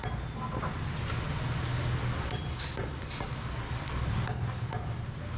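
Heavy cleaver chopping goat meat on a wooden stump block: about seven sharp knocks at uneven intervals, over a steady low hum.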